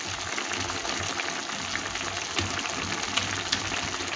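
Tomato sauce simmering in a frying pan: a steady soft crackle of small bubbles popping.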